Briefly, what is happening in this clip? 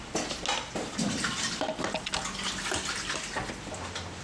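Foamy yeast mixture poured into the plastic bowl of a food processor, with scattered clinks of handling.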